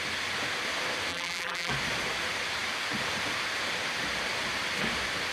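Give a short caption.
Hammer driving nails into wooden wall-cladding boards.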